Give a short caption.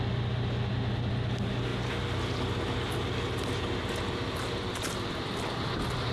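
A steady low mechanical hum, like an idling engine or machinery running, with a few faint clicks over it.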